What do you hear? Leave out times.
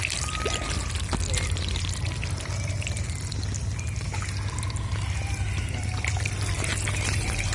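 Wet mud and shallow water squelching and trickling as hands grope through the mud of a drained pond for fish.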